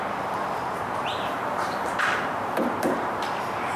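Steady background noise with a few short, sharp knocks or clicks in the second half, the first of them the loudest.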